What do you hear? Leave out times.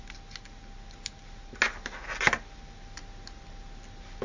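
Small clicks, taps and scrapes of a cylindrical lithium-ion cell and crocodile clips being handled and fitted into a battery holder.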